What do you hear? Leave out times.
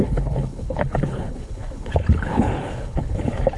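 Scuba diver's regulator exhaust bubbles heard underwater through the camera housing, a bubbling rumble with crackle.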